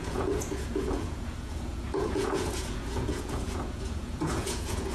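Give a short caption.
Oil paint being mixed on a palette: a few short taps and scrapes of the brush against the palette.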